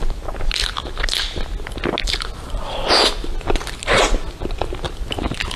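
Close-miked chewing of a soft steamed bun: a run of small mouth clicks, with a few louder noisy bursts about half a second in and again around two and a half and three and a half seconds in.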